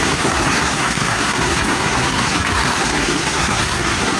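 Portable propane heater burning with a steady, even hiss.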